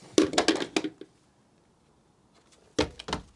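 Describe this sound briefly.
Work noises from cutting and laying cork sheets on a van's bare ribbed steel floor.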